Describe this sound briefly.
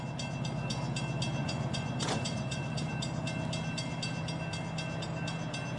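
A bell rings rapidly and evenly over the low steady drone of diesel locomotive engines.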